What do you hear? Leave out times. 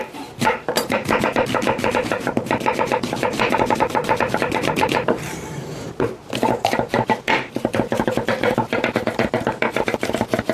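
A chef's knife slicing an onion and a green bell pepper on a wooden cutting board, making many quick knife strikes in runs.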